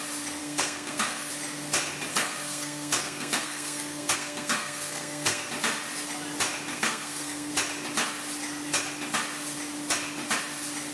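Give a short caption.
Aluminium foil container making machine running.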